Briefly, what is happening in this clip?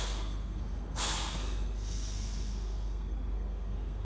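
A weightlifter's hard breaths while back squatting a 140 kg barbell.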